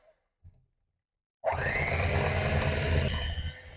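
Electric hand mixer with steel beaters, beating eggs and sugar in a ceramic bowl. It cuts off at the start and is silent for over a second. Then the motor spins up with a rising whine and runs steadily, going quieter near the end.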